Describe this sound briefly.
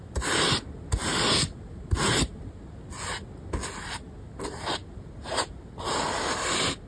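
Brush strokes over a gold-painted styrofoam star.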